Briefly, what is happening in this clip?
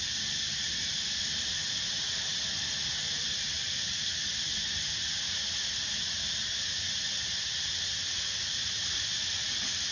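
Steady chorus of forest insects, a high buzzing drone that holds at one level without letting up, over a low rumble.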